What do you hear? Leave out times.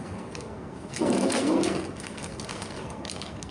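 Clear plastic zip-top bag crinkling and rustling in the hands as a raw chicken breast is put into it.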